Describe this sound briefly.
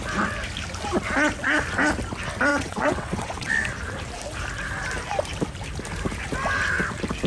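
A flock of domestic ducks quacking on and off while they bathe and splash in shallow water.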